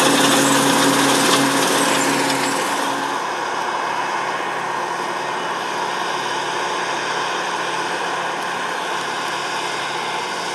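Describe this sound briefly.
Massey Ferguson 7360 PL Beta Paralevel combine harvester running steadily under harvesting load, a continuous engine and machinery drone.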